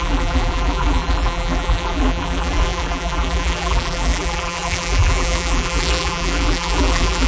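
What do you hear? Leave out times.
Steady low rumble of a moving vehicle's engine and road noise, with an even hiss over it.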